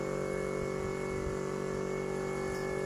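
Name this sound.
power tool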